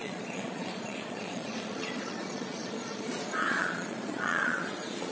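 Chalk scraping on a blackboard in two short scratchy strokes, about three and a half seconds in and again just under a second later, over steady room noise.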